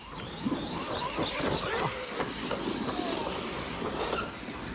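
Several large-scale electric RC cars racing on a dirt track, their motors whining up and down in pitch as the drivers work the throttle, over a dense rushing noise.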